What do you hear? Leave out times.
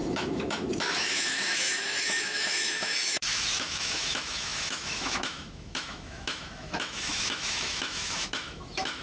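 Angle grinder with a sanding disc grinding a steel knife blade.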